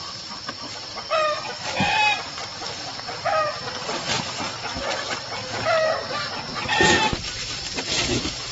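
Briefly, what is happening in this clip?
Chickens clucking faintly.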